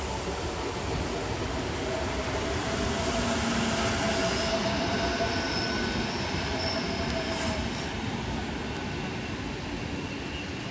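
A green-and-white VR electric passenger train running past close by: a steady rumble of wheels on rail, with faint high-pitched whining tones over it from about two and a half to seven and a half seconds in.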